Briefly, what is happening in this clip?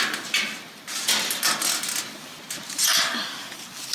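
Chicken wire and zip ties being handled against the coop's sheet-metal panel: a series of about six short rasps and light metallic clinks as the wire is fastened with zip ties.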